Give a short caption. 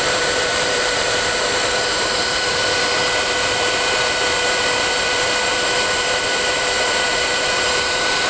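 Handheld hot-air blower running steadily on heat, a constant rush of air with a steady motor whine, as it heats heat-transfer vinyl onto a metal tumbler.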